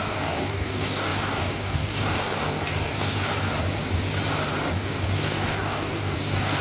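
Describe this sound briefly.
Automatic pulses packing machine (vertical form-fill-seal with a cup filler) running.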